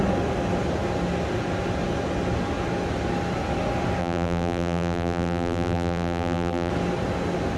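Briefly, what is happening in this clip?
Steady hum of a CNC horizontal boring mill under power, several steady tones sounding at once.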